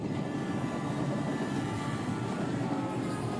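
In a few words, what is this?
train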